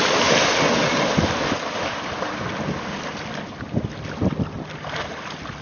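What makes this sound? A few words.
water splash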